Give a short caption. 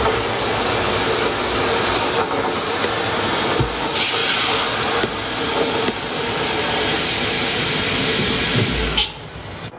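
A Berlin S-Bahn class 480 electric multiple unit running along the track towards the camera, with steady rail running noise throughout.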